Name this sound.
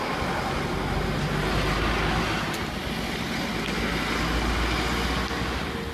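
vehicle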